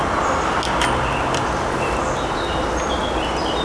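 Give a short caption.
Background traffic noise: a steady low rumble of passing vehicles.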